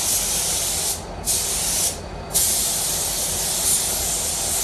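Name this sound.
spray gun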